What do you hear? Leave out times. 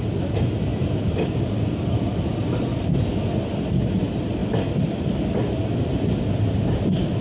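Container freight wagons rolling past on steel rails.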